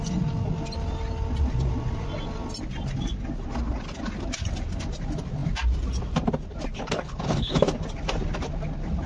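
Hand tools clicking, knocking and scraping against Honda Activa 6G black plastic body panels in irregular bursts. A steady hum underneath stops about two and a half seconds in.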